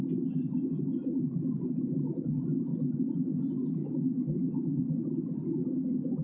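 Jet airliner cabin noise in flight: the steady, deep drone of the engines and rushing air, heard from a window seat.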